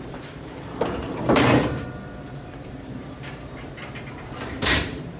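Stainless-steel commercial door-type dishwasher being loaded and shut over a steady machine hum: a long metal slide about one and a half seconds in, a sharp metal clank about four and a half seconds in, and the machine starting its wash just before the end.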